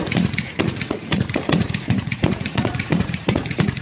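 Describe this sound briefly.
Fireworks finale barrage.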